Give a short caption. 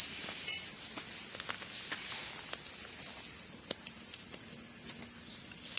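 Steady high-pitched buzzing chorus of insects such as crickets or cicadas, with scattered faint clicks and snaps from the crackling wood fire and the sticks being pushed into it.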